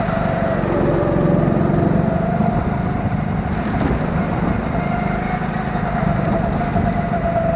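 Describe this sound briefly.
Go-kart running at racing speed, heard from onboard: a steady engine drone whose pitch dips into the corners and climbs again on the straights, with a few sharp ticks.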